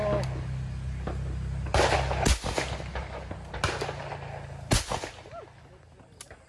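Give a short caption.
Over-and-under shotgun fired at clay targets in three pairs of shots.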